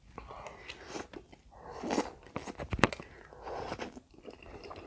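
Close-up eating sounds: wet chewing of a mouthful of rice vermicelli and lontong in gulai, and sipping the curry broth from a spoon, with a sharp click about three seconds in.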